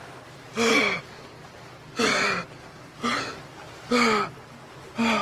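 A man gasping in fright, short voiced gasps about once a second, each dropping in pitch at its end.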